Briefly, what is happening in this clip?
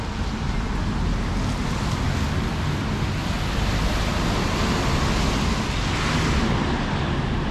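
Steady hiss of rain on a city street, mixed with tyre and traffic noise on wet pavement.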